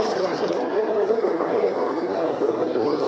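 Super late model stock cars' V8 engines running at racing speed around the track, a steady drone of several engines at once.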